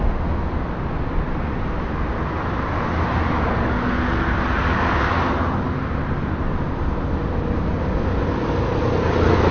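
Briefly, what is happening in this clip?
City street traffic: a steady low rumble of engines and tyres.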